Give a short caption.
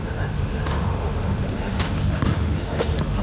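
Basketball bouncing on a hard court: a handful of sharp single bounces spaced irregularly, over distant players' voices.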